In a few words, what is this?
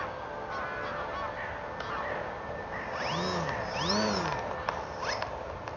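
model airplane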